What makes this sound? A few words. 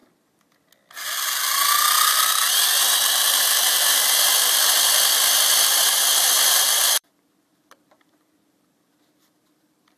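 electric drill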